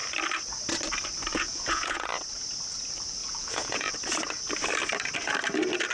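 Hard plastic parts of an electric paint sprayer knocking, clicking and scraping in a handful of short bursts as the paint cup is fitted on and a spare cup is rummaged in. A steady high chirring of crickets runs behind.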